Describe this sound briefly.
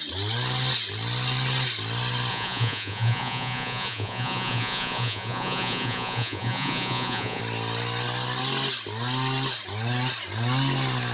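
Husqvarna 570 two-stroke chainsaw ripping a log lengthwise into square timber at full throttle, its pitch dipping and recovering over and over as the chain bites into the wood.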